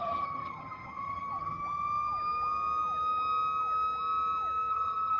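An approaching rescue truck's sirens. One high, steady wailing tone sags slightly and then climbs back, while a second siren sweeps up, holds and falls in a fast repeating cycle, about three times every two seconds.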